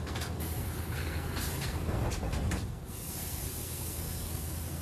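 Nankai 7100 series resistance-controlled electric train running, a steady low hum under it. Irregular clicks and knocks sound through the first three seconds, then a steady hiss sets in.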